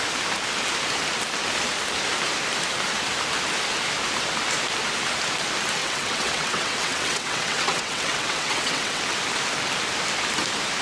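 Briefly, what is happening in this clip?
Steady rain falling on wet leaves and moss, with a few louder single drops now and then.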